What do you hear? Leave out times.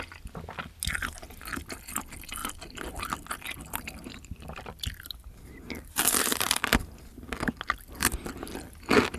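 Close-miked eating of ramyeon noodles and sliced sausage.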